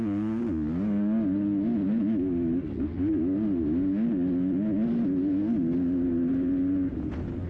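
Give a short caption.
Kawasaki dirt bike engine heard from on board, revved up and down in short bursts as the bike picks its way slowly through rocks.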